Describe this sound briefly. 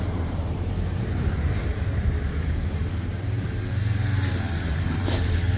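A motor vehicle running close by.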